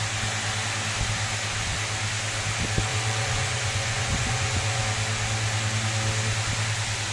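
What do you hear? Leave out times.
Steady low mechanical hum with a slight pulsing, and a few soft thumps and rustles as a beagle puppy noses and burrows into the bedding.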